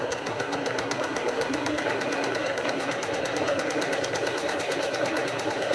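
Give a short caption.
Brother sewing machine running steadily, stitching a quarter-inch seam through two layers of quilting cotton, with a rapid, even stitching rhythm.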